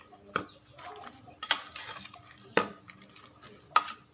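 Metal spoon clinking and scraping against a stainless steel bowl while working through a soft bait mixture. There are about five sharp clinks, roughly one a second, with two close together near the end.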